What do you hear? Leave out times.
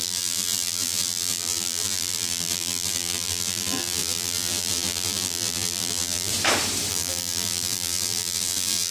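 Hamburger patties sizzling in a hot frying pan.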